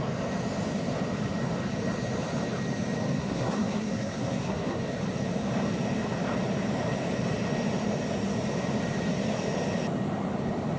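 Jet engines of A-10 Thunderbolt II and F-16 fighters running on the runway: a steady roar with a high, steady whine. One of the high tones cuts off suddenly near the end.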